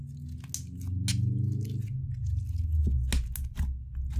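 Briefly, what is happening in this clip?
Slime mixed with foam beads being handled: a run of sticky clicks, pops and crackles as it is pulled out of its tub, poked, pressed and stretched.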